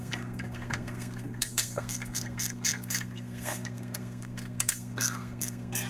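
Hand tools clicking and knocking on the old water pump and its pulley as it is unbolted from a BMW M50 engine block: a string of sharp, uneven clicks, a few each second, over a steady low hum.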